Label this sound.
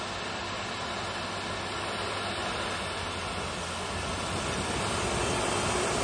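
tractor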